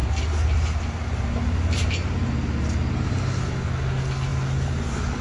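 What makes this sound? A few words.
car door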